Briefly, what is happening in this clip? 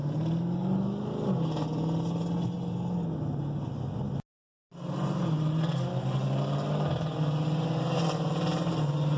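6.4-litre 392 HEMI V8 engines driving at low speed, heard from inside the car.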